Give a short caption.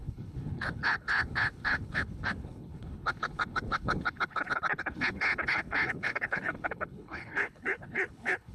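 Duck quacking in rapid runs of evenly spaced quacks, repeated again and again with short gaps.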